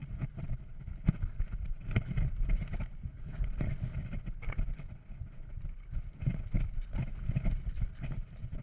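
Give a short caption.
Mountain bike riding fast down a rocky dirt singletrack: tyres rolling and crunching over stones and roots, with the bike clattering and rattling over the bumps throughout, over a steady rumble of wind on the microphone.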